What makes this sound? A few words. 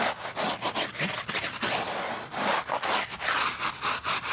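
tire brush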